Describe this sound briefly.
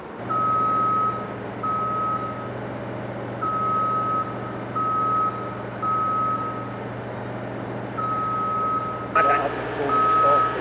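Steady outdoor background noise.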